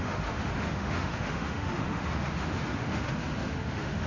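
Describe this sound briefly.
Open freight wagons of a long train rolling past at close range: a steady, loud rumble and clatter of steel wheels on the rails, going on without a break.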